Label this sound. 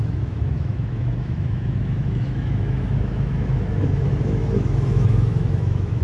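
motor scooter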